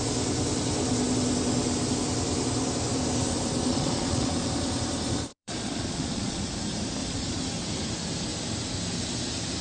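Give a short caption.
CNC vertical milling machine running while milling a steel gear segment.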